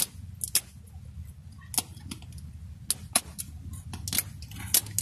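Irregular sharp plastic clicks and snaps as fingers pick and pry at the seam of a Pikmi Pops plastic ball case, which is hard to open.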